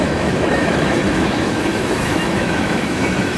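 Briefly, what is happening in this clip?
A mixed freight train's cars rolling past close by: a steady rumble and clatter of steel wheels on the rails.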